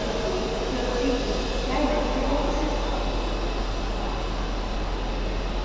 Frankfurt (Main) Hauptbahnhof, Gleis - Gleis 21 Train to Bruessels does not drive
This is the third recording of the 21st of March 2020, the people were already told only to leave the house in urgent cases. Train connections to Amsterdam, Paris and Brussels were interrupted because of the spreading of the corona virus. Thus the anouncment is audible that the train at 12:29 is cancelled. The recording is made on the platform where the train should have left on this quiet friday...